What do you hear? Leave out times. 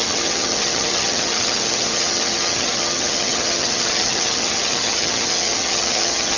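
EZ Renda EZ-sa 1301 plaster spraying machine spraying lime putty mortar onto a wall through a compressed-air spray gun: a loud, steady hiss of air and mortar over a steady machine hum.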